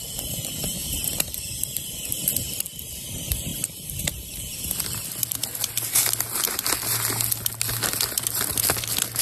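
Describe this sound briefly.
Plastic packaging crinkling and rustling as it is handled, with many scattered sharp clicks.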